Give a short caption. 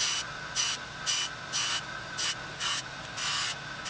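Cloth buffing wheel on a bench polisher spinning, with small metal parts of a petrol lighter insert pressed against it.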